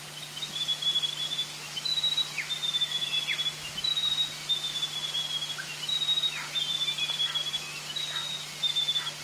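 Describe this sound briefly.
Small songbirds singing.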